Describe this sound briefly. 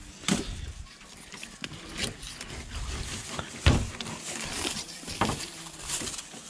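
Filleting knife slicing and scraping through a goldband snapper on a cleaning table.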